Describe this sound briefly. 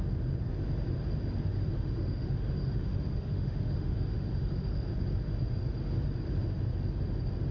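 Cessna light aircraft's engine and propeller droning steadily, heard inside the cabin, with a thin steady high whine over the drone.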